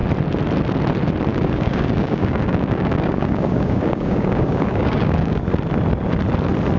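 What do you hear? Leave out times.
DJI Phantom 2 quadcopter's propellers and motors running steadily as it hovers and flies, heard through the GoPro camera it carries, with wind buffeting the microphone. A steady low hum sits under dense rushing noise.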